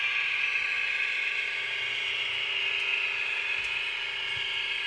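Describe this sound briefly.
A model train's electric motor and gearing whirring steadily as a model diesel multiple unit runs along the track.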